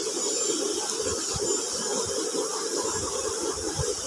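Steady rushing background hiss with soft, irregular bumps and rustles from the phone being handled close to the microphone against cloth.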